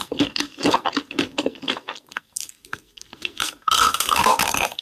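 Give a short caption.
Close-miked eating sounds: a run of crisp bites and crackling crunches through a chocolate-coated ice cream bar and a macaron ice cream sandwich.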